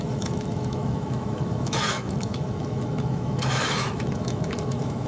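Metal spatula scraping across a cast iron griddle as it pushes onions and mushrooms around, with two longer scrapes about one and a half and three and a half seconds in and a few light clicks, over a steady low hum.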